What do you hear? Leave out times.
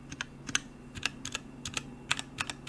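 Typing on a Qisan Magicforce Smart 49-key 40% mechanical keyboard with Gateron Brown tactile switches and ABS keycaps.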